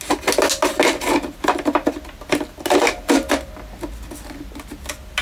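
Irregular plastic clicks and taps from handling and fitting together the parts of a small rechargeable handheld vacuum cleaner, the sharpest click about three seconds in. It goes quieter for the last two seconds.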